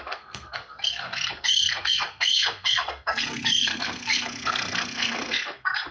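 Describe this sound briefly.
Chukar partridge calling.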